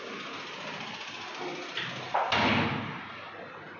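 A door banging shut: one loud bang about two and a half seconds in, dying away over about a second, after a steady hiss and a small click.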